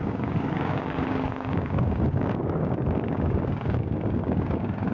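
Wind buffeting the camera's microphone: an uneven, gusty low noise, with a faint brief hum about a second in.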